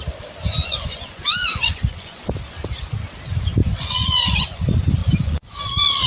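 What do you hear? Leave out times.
Northern lapwing calling over and over.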